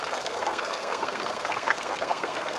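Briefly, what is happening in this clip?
Steady rushing, bubbling water with a dense fine crackle running through it.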